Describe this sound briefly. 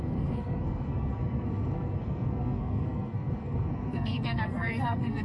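Steady road and engine noise inside a moving car's cabin, with a few snatches of quiet conversation.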